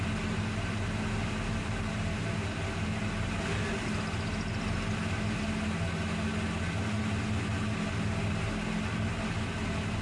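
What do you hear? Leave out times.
Steady low engine hum, like a vehicle idling.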